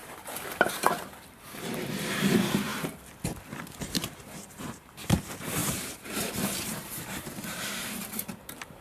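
Handling sounds from a packed wooden crate: foil bubble-wrap packaging rustling and scraping against foam and wood, with a few light knocks.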